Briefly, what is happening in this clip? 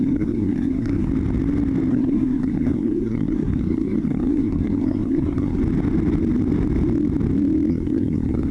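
Polaris Predator 500 ATV's single-cylinder four-stroke engine running under way, its note rising and falling with the throttle.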